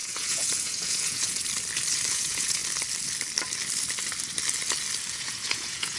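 Bacon sizzling in a skillet over a campfire: a dense steady hiss with scattered sharp pops of spitting fat.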